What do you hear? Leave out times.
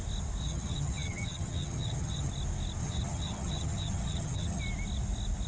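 Crickets chirping in a fast, even rhythm over a steady high insect hiss.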